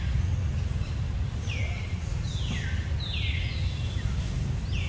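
A bird calling over and over, each call a short note sliding downward, about once a second, over a steady low rumble.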